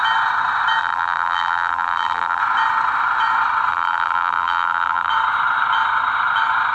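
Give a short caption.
HO scale model diesel switcher running on the layout.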